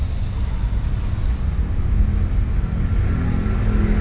Construction Sound, Birds sound, Traffic Sound, Environmental sounds
Please turn up the volume
Binaural recordings, Zoom H4n+ Soundman OKM II
24 February, ~14:00